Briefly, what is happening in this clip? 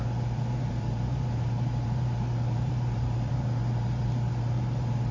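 Steady low hum from the microsoldering bench equipment.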